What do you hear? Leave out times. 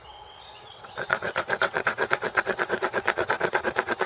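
A stone flake sawing back and forth across a deer antler: a fast, rasping scrape. It comes in three spells.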